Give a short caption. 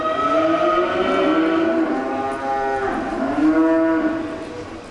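Several cattle bawling, their long calls rising and falling in pitch and overlapping one another.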